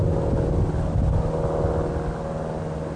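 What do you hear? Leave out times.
Boeing 737-800's CFM56-7B turbofan engines running at taxi power: a steady whine made of several tones over a low rumble.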